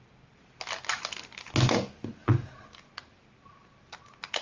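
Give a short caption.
Plastic 2x2x1 puzzle cube being turned by hand: scattered quick clicks and clacks of its layers snapping round.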